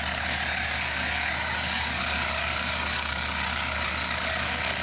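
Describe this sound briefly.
Reciprocating saw cutting steadily through a corroded, mussel-encrusted pipe.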